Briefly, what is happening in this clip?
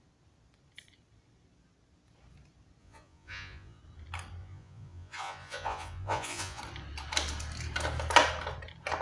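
Smartphone packaging being handled: clear plastic film crinkling and rustling, with scattered light clicks and taps of the box parts and the charger.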